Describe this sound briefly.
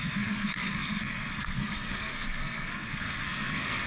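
Wind rushing over the microphone and skis sliding on packed snow during a fast downhill ski run.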